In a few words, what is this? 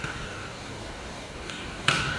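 volleyball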